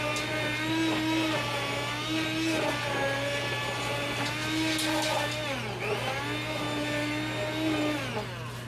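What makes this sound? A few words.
immersion blender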